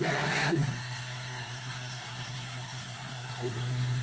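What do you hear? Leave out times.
Prusa Mini 3D printer's stepper motors running as it prints.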